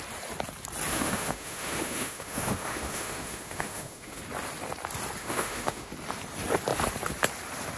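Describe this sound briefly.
Rustling of leaves and branches over dry leaf litter, with footsteps, as someone moves through woodland undergrowth.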